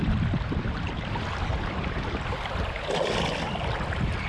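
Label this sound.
river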